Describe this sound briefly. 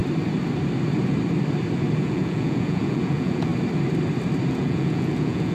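Steady, even cabin noise of a Boeing 747 on approach with its flaps extended, heard from inside the passenger cabin: a low rumble of engines and airflow that holds level throughout.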